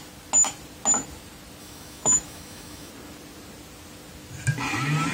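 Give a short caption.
BEST BST-863 hot air rework station beeping at touch-button presses.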